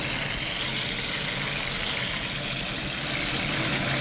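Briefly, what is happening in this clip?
Whole trout frying in plenty of melted butter in a frying pan, a steady sizzling hiss, with a low steady hum underneath.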